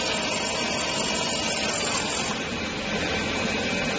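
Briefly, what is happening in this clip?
Laser marking machine running with a steady hum as it marks text onto a metal plate.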